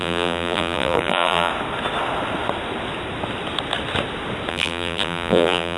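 A few irregular sharp pops and cracks over a steady low hiss, the loudest about a second in.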